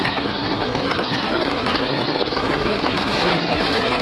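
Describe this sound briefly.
A hovering helicopter's engine and rotor noise, loud and steady, with the rotor downwash blasting the microphone as a constant rush of wind.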